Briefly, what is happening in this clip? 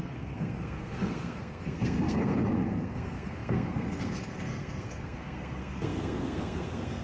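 Container-terminal machinery and vehicle noise.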